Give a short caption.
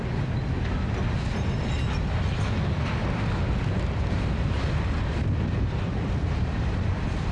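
Freight train's cars rolling past close by: a steady, loud rumble and clatter of steel wheels on the rails.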